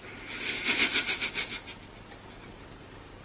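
A woman's high-pitched, quavering squeal, pulsing about eight times a second for about a second and a half.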